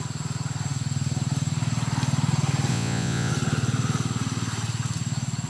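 A motor vehicle engine running nearby, a steady low rumble with rapid even pulsing that swells slightly around the middle, over a hiss and a thin steady high whine.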